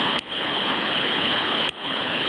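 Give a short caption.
White water rushing steadily over a river weir, a loud unbroken roar of churning water.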